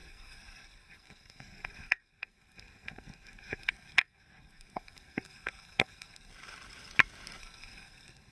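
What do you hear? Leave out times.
Skis hissing and scraping over snow on a descent, with scattered sharp clicks and knocks.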